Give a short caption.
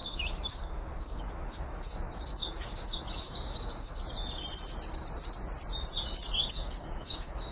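Saffron finch singing: two long bouts of rapid, high chirping notes.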